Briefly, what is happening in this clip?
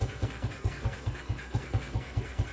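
Classic BSA motorcycle's single-cylinder four-stroke engine idling on its stand, a steady, even run of exhaust beats at an unchanging pace.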